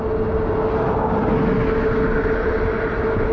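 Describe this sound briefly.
Electric bike's 750 W rear hub motor giving a steady whine under full throttle, loaded on a hill climb as its speed sags to about 24 mph.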